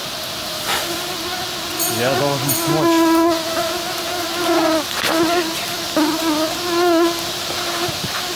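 A flying insect buzzing close to the microphone, its steady whine wavering in pitch and swelling louder and softer as it moves about. A few short knocks and scrapes from climbing the birch trunk.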